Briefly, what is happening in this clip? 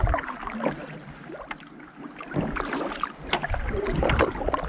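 Kayak paddle strokes: the blades dip and splash in the water in an irregular rhythm as the kayak moves along, with water washing along the hull.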